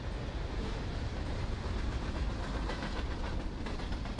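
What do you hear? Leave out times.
Diesel freight train approaching and passing.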